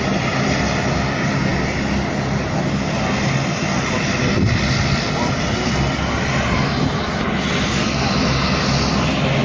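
Aircraft engines running steadily on the ground, heard from the apron as a continuous, even noise with a faint steady hum, with a brief thump about halfway through.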